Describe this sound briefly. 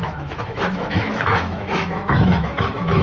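A Chihuahua and a big dog play-fighting: growling, panting and scuffling in uneven bursts, with one sharp click late on.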